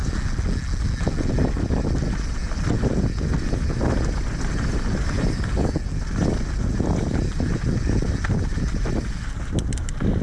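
Heavy wind rumbling on a body-mounted camera's microphone during a fast mountain-bike ride down a rough dirt trail, with the tyres and frame rattling and knocking over the bumps.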